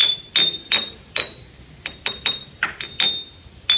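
Glass jars holding different amounts of water struck one after another with a wooden mallet, each tap a short glassy ping, the pitch changing from jar to jar with the water level. About a dozen quick taps in two runs, with a short pause about halfway.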